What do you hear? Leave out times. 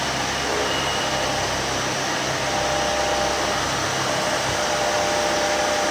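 CNC milling machine cutting a metal mold block with an end mill: a steady whirring machining noise.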